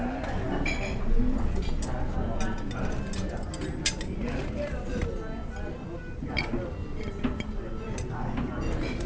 St. Gallen (CH), radisson hotel, breakfast buffet
recorded june 16, 2008. - project: "hasenbrot - a private sound diary"